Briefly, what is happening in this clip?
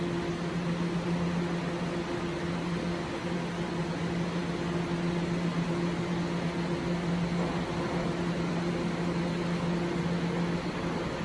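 Steady hum inside a Kawasaki R211A New York City subway car: a constant droning tone over a hiss of air from its ventilation and onboard electrical equipment, with the pitch not changing, as when the train stands at a station.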